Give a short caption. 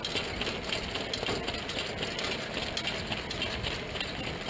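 Steady rumble of wind and wheels on a dirt track, heard from a camera riding on a harness-racing sulky behind the horse.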